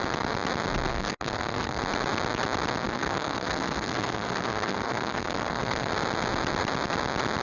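Steady static hiss from electrical interference on a camera's audio, with a momentary dropout to silence about one and a half seconds in, where the recording skips.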